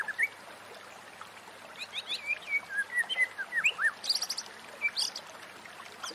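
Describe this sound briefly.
White-rumped shama singing: runs of varied, quick whistled notes and rising and falling whistles, broken by short pauses.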